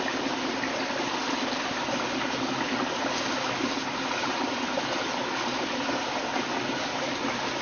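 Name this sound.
water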